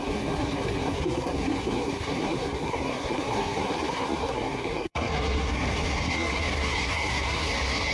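A steady rushing noise, then, after a cut about halfway through, an electric multiple-unit train at the platform, with a strong deep rumble and a steady high whine.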